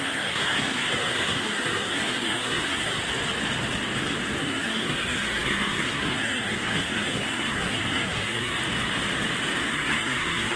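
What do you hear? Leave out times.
Torrential rain falling on a conservatory roof, heard from inside: a loud, steady hiss that does not let up.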